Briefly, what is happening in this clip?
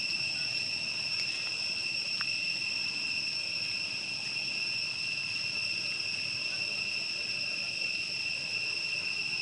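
Steady, high-pitched insect drone: one unbroken whine with an overtone above it, holding at an even pitch and level throughout.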